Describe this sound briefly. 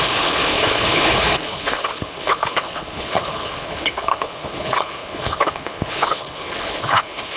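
Onion-tomato masala sizzling in a pan while a steel slotted spoon scrapes and taps against it in quick clicks.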